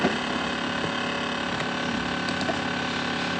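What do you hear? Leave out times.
ASUS X543UA laptop running, its cooling fan and drive giving a steady whine made of several fixed tones.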